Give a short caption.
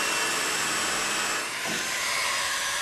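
Electric drill spinning a wire brush against the rusty steel rail of a pickup truck bed: a steady motor whine over scraping, the pitch wavering as the brush is pressed in and eased off.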